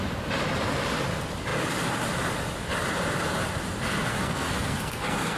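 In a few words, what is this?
waves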